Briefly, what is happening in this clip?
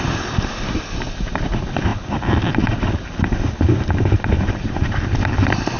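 Wind buffeting the microphone, with irregular clicks and knocks from pliers and hands working a hook out of a landed shark's mouth.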